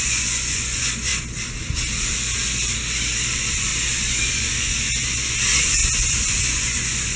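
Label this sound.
robot motor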